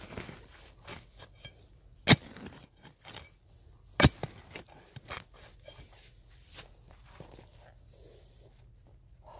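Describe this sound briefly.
A small pick-mattock striking into the ground among dry grass.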